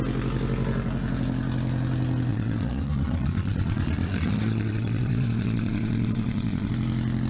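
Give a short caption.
Subaru WRX flat-four engine running through a homemade straight-pipe exhaust with no muffler: a loud, steady idle.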